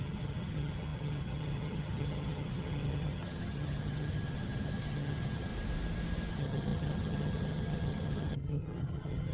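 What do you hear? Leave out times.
Short bursts of machine-gun fire and single shots, cut between clips.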